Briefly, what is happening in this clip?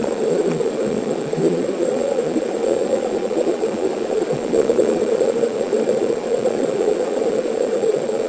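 Steady, muffled underwater bubbling and gurgling of air streaming out of sea-walking diving helmets, heard through water.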